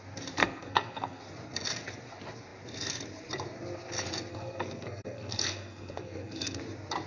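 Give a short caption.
Hand gimlet's twisted steel bit boring into a wooden board: faint scraping and irregular small clicks as the bit cuts the wood into chips.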